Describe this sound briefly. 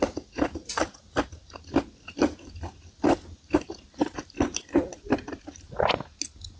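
A person chewing and crunching crisp food close to the microphone, bite after bite at an irregular pace.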